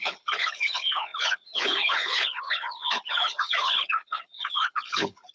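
A flock of young Bangkok chickens clucking and chirping in a dense, overlapping chatter as they feed at a trough, with one dull knock about four and a half seconds in.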